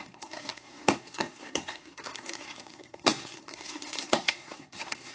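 Cardboard shipping box being opened: packing tape split open and pulled loose and the flaps pried apart. The result is an irregular run of crackling, tearing and sharp snaps.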